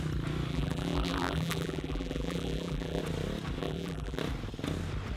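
Dirt bike engine revving hard and letting off again and again as it is ridden off-road. The pitch rises and falls several times, with a steady wash of mechanical noise under it.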